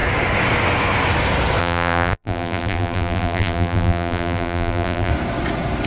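Steady outdoor rumble and hiss like road traffic, broken by a brief dropout about two and a half seconds in. After it a steady machine hum holding a constant tone carries on.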